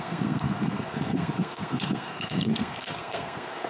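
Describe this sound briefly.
Plastic Lego bricks and tiles clicking and tapping as fingers handle them and press them onto a plate, in irregular clusters. Soft, muffled handling rumble comes and goes between the clicks.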